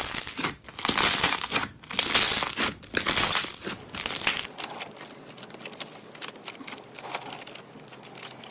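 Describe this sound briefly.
Slime being squeezed and kneaded by hand, making repeated crackling, crinkly pops in bursts.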